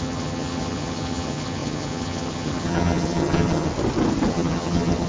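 Steady rain-sound ambience. About halfway through, a low roll of thunder rumbles in and carries on under the rain.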